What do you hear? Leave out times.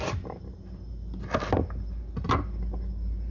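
A knife chopping through carrots on a wooden cutting board.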